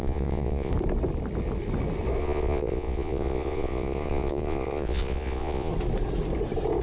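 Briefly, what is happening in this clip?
Cyclocross bike racing over bumpy grass: a steady rumble of knobby tyres and wind on the microphone, with frequent small rattles and clicks from the bike as it bounces over the turf.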